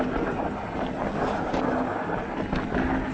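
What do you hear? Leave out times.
Rocky Mountain Element full-suspension mountain bike riding over a rough trail: tyres crunching on gravel and the bike rattling, with many sharp clicks.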